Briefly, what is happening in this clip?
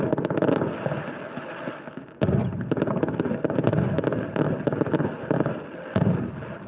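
Fireworks display: a continuous barrage of aerial shell bursts and crackling.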